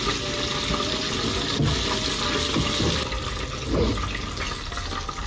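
Batter-coated chicken deep-frying in a pan of hot oil: a steady sizzling hiss of bubbling oil. Two soft knocks come about one and a half and four seconds in as tongs lift pieces out.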